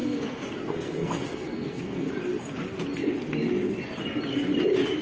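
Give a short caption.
Magpie pouter pigeons cooing.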